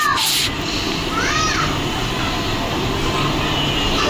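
Two short animal calls, each rising and then falling in pitch, the second about a second and a half after the first, over a steady low background noise.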